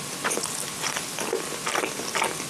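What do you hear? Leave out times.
Biting and chewing a moist chocolate scone close to the microphone: a steady run of small sharp crackles and clicks, with a few louder ones now and then.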